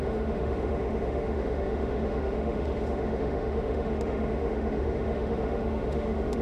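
A steady mechanical drone with a low, even pulsing throughout, and a few faint clicks in the second half.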